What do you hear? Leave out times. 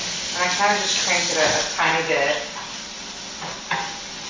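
Mushrooms sizzling in hot oil in a frying pan as they are stirred with a wooden spoon.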